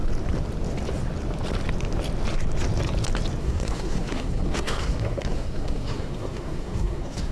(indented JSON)
{
  "title": "Near Portesham, Dorset, UK - Squelchy Twigs",
  "date": "2013-10-05 13:00:00",
  "description": "SDRLP funded by Heritage Lottery Fund",
  "latitude": "50.67",
  "longitude": "-2.58",
  "altitude": "105",
  "timezone": "Europe/London"
}